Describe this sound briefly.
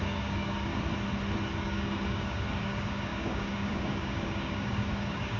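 Steady running noise of a moving passenger train heard from inside the coach, with a constant low hum underneath.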